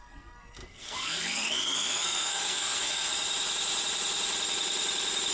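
Small geared DC micromotors driving the front roller of an RC model compactor spin up with a rising whine about a second in, run steadily at full speed, then stop just before the end. They turn far too fast for the 60 rpm motors that were ordered; the builder thinks they run at 200 rpm or more.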